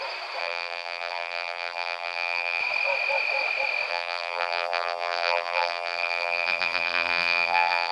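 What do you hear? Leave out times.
Night ambience of frogs and insects calling.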